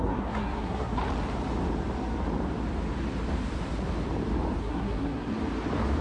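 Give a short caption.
The Dubai Fountain's water jets rushing and splashing back into the lake close by, a loud, steady noise of falling water with wind buffeting the microphone.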